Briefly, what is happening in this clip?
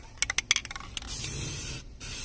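Aerosol spray can of Rust-Oleum high-temperature primer hissing in many short bursts with brief pauses between them, as primer is sprayed onto the bare metal of a wood stove.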